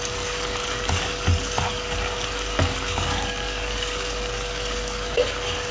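Chopped tomatoes sizzling and bubbling in a non-stick frying pan while a plastic spatula stirs them, with a few soft knocks of the spatula against the pan. A steady hum runs underneath.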